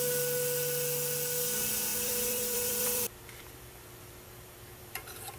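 Gas-over-oil valve actuator stroking the valve open on a remote solenoid command: a loud rush of pressurised nitrogen with a steady whine, which cuts off suddenly a little past halfway through as the stroke ends.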